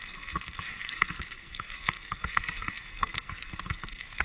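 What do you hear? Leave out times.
Bicycle ridden over a bumpy snow-covered trail.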